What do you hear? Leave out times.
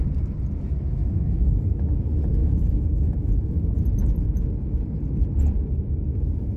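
Car driving along a town street, heard from inside the cabin: a steady low rumble of engine and tyre noise.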